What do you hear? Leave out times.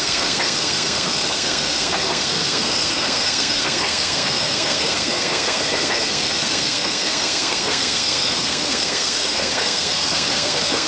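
CSX intermodal freight train's container and double-stack cars rolling steadily past, wheels running on the rails. Over it sits a steady loud hiss from an air leak on a stationary New England Central locomotive.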